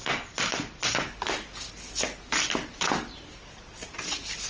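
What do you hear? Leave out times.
A deck of tarot cards being shuffled and handled by hand.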